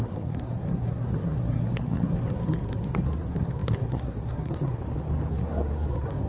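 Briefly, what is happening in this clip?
Fire crackling, with scattered sharp pops over a low, steady rumble.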